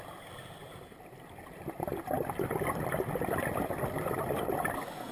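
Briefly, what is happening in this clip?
Scuba diver breathing through a regulator underwater.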